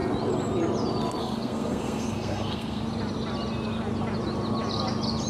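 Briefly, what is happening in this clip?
Wild birds chirping and singing over a steady low hum.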